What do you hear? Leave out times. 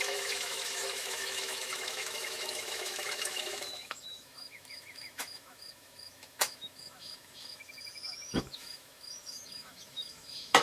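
Water running from the spigot of a plastic water jug into an enamel camp pot.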